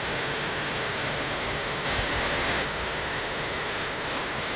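Pressure washer spraying a wide fan of water onto a hanging motorcycle riding jacket, a steady loud hiss.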